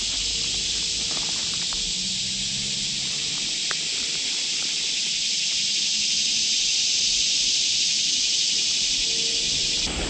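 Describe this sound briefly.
A dense insect chorus in summer woods, a steady high-pitched drone.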